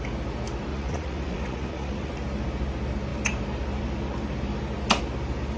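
A metal fork clicking against a dish while twirling noodles: two sharp clicks about three and a half and five seconds in, with a few fainter ticks, over a steady low hum.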